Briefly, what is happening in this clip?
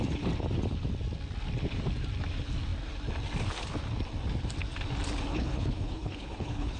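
Wind buffeting the camera microphone.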